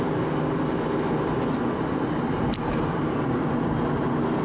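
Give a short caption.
Steady engine and tyre noise of a car driving on a paved road, heard from inside the cabin, with a constant low drone.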